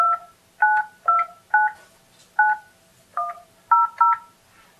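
Alcatel-Lucent 8018 desk phone keypad sounding DTMF touch tones as an outside number is dialed: eight short two-note beeps at uneven intervals, the last two close together.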